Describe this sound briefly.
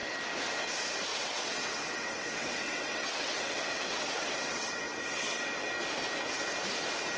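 Cars of a Union Pacific manifest freight train rolling past at speed: a loud, continuous rumble and rattle of steel wheels on the rails, with a steady high-pitched tone running over it.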